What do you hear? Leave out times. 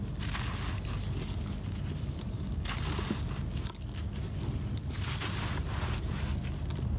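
Dry, gritty clumps of sandy dirt crumbling and crunching in bare hands, with loose grit pouring through the fingers.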